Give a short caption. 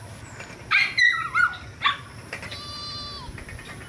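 A goat bleating close by: several short, wavering calls.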